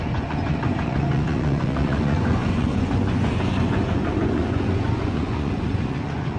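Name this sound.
engine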